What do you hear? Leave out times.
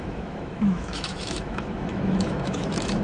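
Close-up mouth sounds of chewing crunchy fried chicken wings: irregular sharp crackles and smacks, over a steady low vehicle rumble.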